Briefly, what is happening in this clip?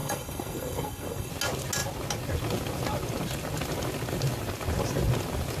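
Spicy braising sauce simmering and bubbling in a frying pan around yellow croakers, a steady crackling hiss.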